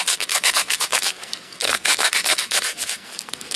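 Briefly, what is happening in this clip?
Machete blade sawing back and forth through a soil-filled plastic bottle: a quick, rasping scrape of plastic, in several runs of rapid strokes with short pauses.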